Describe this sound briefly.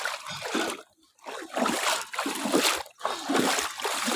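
Wading through shallow muddy floodwater.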